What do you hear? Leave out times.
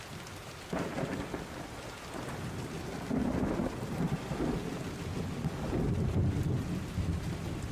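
Thunderstorm.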